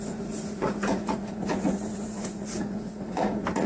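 Scattered clicks and knocks of a flat-screen TV and its cardboard packing being handled, louder and more frequent near the end.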